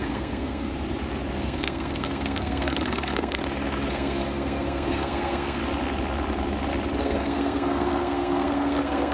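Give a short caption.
Helicopter flying close by.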